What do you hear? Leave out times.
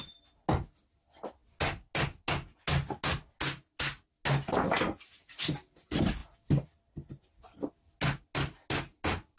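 Hatchet repeatedly chopping and splitting firewood.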